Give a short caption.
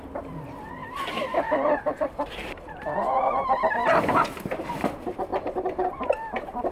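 Chickens clucking.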